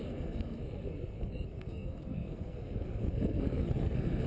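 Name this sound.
wind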